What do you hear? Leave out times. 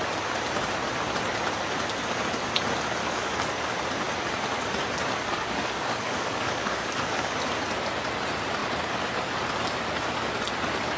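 Steady rain falling, an even hiss with scattered drop ticks.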